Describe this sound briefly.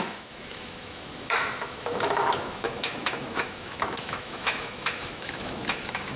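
Hand ratchet clicking in short quick runs, with small metal clinks of tools and parts, as spark plugs are run into the cylinder heads.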